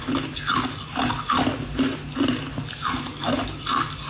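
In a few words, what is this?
ice chewing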